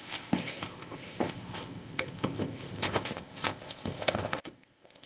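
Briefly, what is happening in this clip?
Small metal clicks, taps and scrapes of hand-tool disassembly on a rusty pedal car, as a screwdriver works at the rear axle and wheel fittings and a hubcap is handled.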